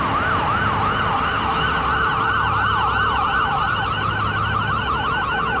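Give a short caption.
Emergency vehicle siren yelping, its pitch sweeping quickly up and down, over the rumble of heavy highway traffic.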